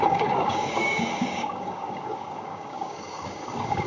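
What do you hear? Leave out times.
Scuba diver breathing through a regulator underwater.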